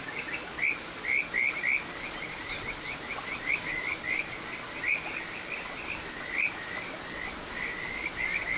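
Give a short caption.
Kajika frogs (Buergeria buergeri) calling.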